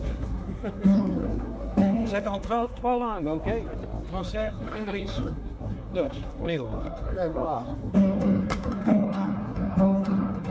Brussels, Place de Moscou, Real Democracy Now Camp, a singer.